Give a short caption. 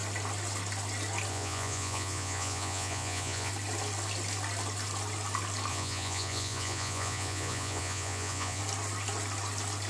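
Aquarium water running and trickling steadily, with a constant low hum under it, the sound of the tank's filtration or aeration.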